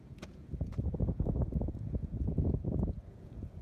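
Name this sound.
wind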